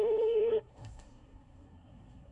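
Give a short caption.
Brazilian telephone ringback tone: the called line ringing with no answer.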